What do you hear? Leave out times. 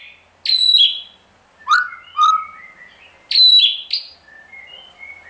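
White-rumped shama (murai batu) calling: clusters of short, sharp, high notes, repeated throughout.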